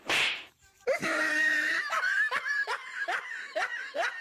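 A brief sharp noise, then from about a second in loud laughter: a rapid ha-ha-ha of about four laughs a second.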